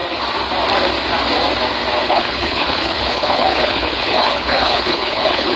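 Steady rushing background noise with faint, indistinct voices under it.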